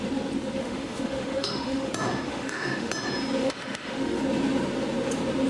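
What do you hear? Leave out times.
Irregular hammer blows on iron over the anvil, bending the bar for the ring, several blows leaving a short metallic ring; a steady low hum runs underneath.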